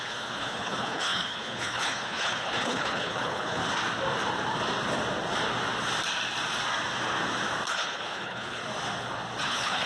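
Ice hockey play at close range: skate blades scraping and carving the ice, with repeated sharp clacks of sticks and puck striking, over a steady low hum.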